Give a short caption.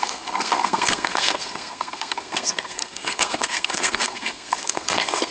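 Handling noise: scattered light clicks, taps and rustling as the camera is moved and the RC truck chassis is handled, with a few sharper clicks among them.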